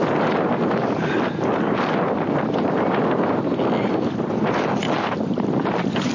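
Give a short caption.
Strong wind buffeting the microphone over splashing water as a small hammerhead shark writhes against the side of a kayak.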